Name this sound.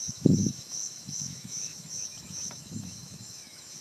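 insect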